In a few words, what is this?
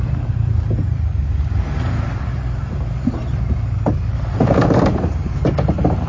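truck engine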